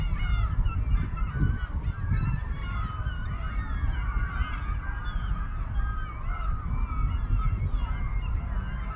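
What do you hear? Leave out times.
A large flock of birds calling without a break, many short calls overlapping, over a low steady rumble.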